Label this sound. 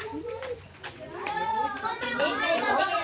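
children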